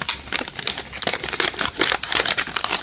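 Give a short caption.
A waxed-paper trading-card pack wrapper being torn open and crinkled by hand: a few single crackles.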